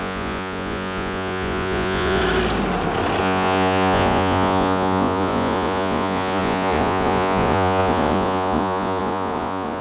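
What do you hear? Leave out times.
Road traffic starting off and driving over the level crossing as the barriers lift.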